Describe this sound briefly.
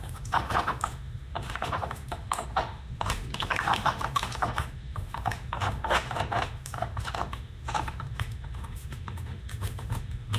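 A wooden stick stirring salt into water in a plastic tub: irregular small clicks and scrapes against the tub, over a faint steady low hum.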